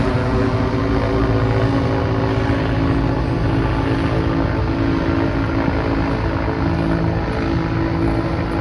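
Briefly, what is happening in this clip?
The MetLife blimp's propeller engines running overhead: a steady hum with several pitched tones that slowly fades as the airship draws away.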